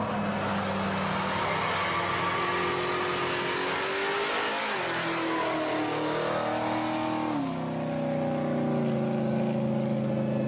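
Muscle car engine accelerating hard as the car drives past and away: the revs climb, drop sharply twice as it shifts up, then climb again.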